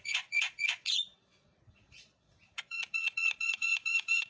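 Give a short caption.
Javan myna calling in two runs of rapid, evenly repeated whistled notes, part of the mimicked 'isian' repertoire trained into kept mynas.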